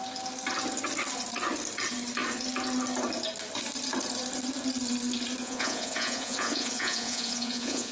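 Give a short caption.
Sliced shallots and garlic sizzling in hot cooking oil in a small frying pan, with a utensil clicking and scraping against the pan as they are stirred.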